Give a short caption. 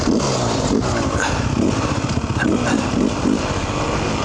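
Two-stroke dirt bike engine running and being ridden, its revs rising and falling continuously.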